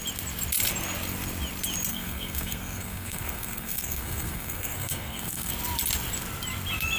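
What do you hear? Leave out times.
Eggshells being cracked and peeled off by hand over a steel bowl: scattered small clicks and crackles.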